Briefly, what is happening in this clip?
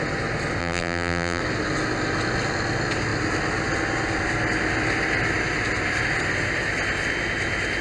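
Fire hose nozzle spraying a steady stream of water, a continuous hiss, with a fire engine's pump engine running underneath as a low, even rumble.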